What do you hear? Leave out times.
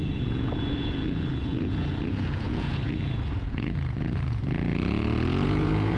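Motorcycle engine running under way, its pitch rising and falling repeatedly with throttle and gear changes.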